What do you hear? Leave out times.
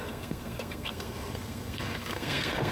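Plastic clicks and rattles of a dash cam's suction-cup mount being slid and snapped onto the camera body, a string of sharp irregular ticks over a steady low hum.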